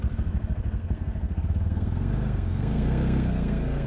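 Motorcycle engine running under way, its note rising about halfway through and easing off slightly near the end.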